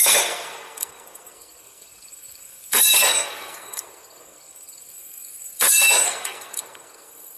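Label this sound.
revolver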